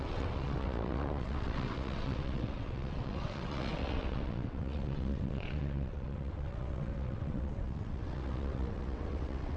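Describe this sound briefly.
Steady rumble of wind and city traffic on a moving microphone.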